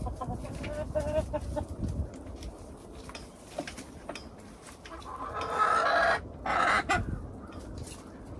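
Domestic hens clucking softly, with a louder, drawn-out call between about five and seven seconds in, broken briefly partway through, and small scratching and pecking clicks in the litter.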